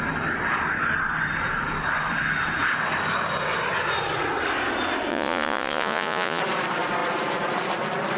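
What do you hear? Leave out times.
Military fighter jet's engines running loud as it flies past.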